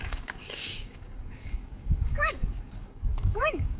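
Two short, high-pitched vocal calls, one falling in pitch about two seconds in and one rising near the end, over low rumbling handling noise.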